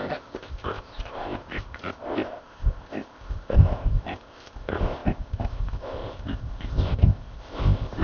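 A sow and two-month-old pigs grunting close by, many short irregular grunts one after another.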